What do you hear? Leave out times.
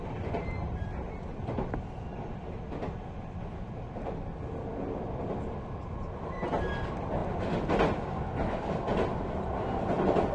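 Electric multiple-unit local train running at speed, heard from inside the passenger car: a steady rolling rumble with scattered clacks of the wheels over rail joints.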